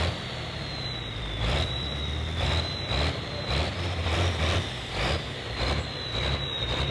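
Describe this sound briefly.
Super Farm pulling tractor's turbocharged diesel engine running under load.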